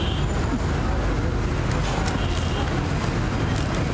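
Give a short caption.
Steady street traffic noise: vehicle engines running with a low rumble, with faint voices in the background.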